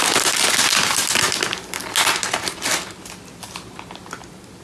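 Plastic snack bag crinkling as a hand holds and moves it, with a quick crackle of many small clicks that thins out and stops about two and a half seconds in.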